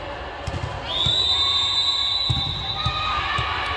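A referee's whistle sounds one long steady blast starting about a second in and lasting about two seconds, the signal that authorises the serve. A volleyball bounces on the hard court floor with dull thuds before and during it, over players' voices.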